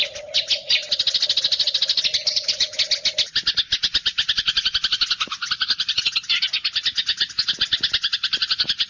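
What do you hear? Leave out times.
Eurasian tree sparrows chirping.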